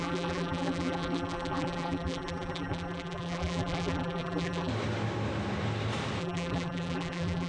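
Loaded double-stack intermodal well cars of a freight train rolling past close by: a loud, steady rumble and clatter of steel wheels on the rails.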